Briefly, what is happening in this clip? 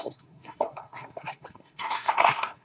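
Hands handling a card pack wrapper and small white cardboard boxes.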